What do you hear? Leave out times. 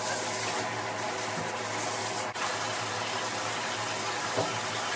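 Shower water running steadily.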